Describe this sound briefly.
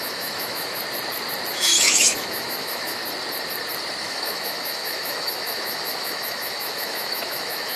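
Insects chirring steadily in a woodland evening ambience.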